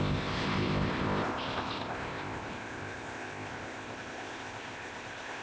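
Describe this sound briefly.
Surf and shallow water washing over a reef flat, with wind buffeting the microphone.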